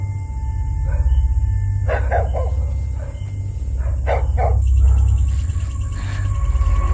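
A dog barking in short bursts, loudest about two and a half seconds in and again about four and a half seconds in, over a low steady drone. Higher sustained tones come in partway through.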